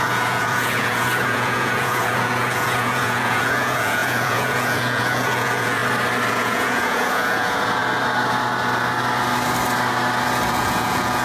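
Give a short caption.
RedMax backpack leaf blower's two-stroke engine running steadily at high throttle, with the rush of air from its blower tube, blowing leaves off roof shingles and out of a gutter.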